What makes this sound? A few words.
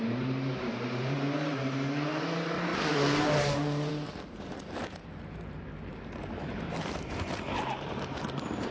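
rally car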